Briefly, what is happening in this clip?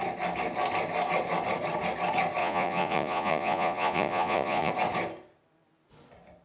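Hacksaw cutting a slot into a small metal cap held in a bench vise, in quick, even back-and-forth strokes.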